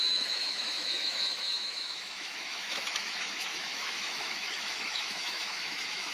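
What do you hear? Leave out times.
Steady rush of water in a tropical forest.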